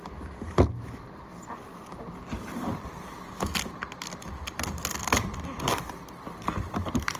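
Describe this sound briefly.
Cardboard shipping box being handled and opened close up: scraping and rustling of cardboard, with many sharp knocks and a tearing flap.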